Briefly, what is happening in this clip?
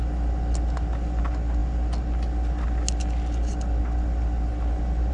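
A steady low machine hum, unchanging throughout.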